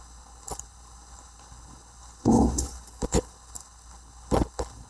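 Small jewellery hand tools handled on copper wire: a few faint clicks, then one sharp knock about two seconds in that dies away quickly.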